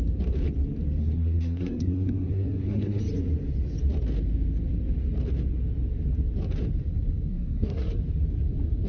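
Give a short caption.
Car interior while driving in the rain: steady engine and road rumble, its note rising a few times.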